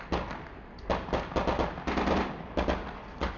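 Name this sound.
gunfire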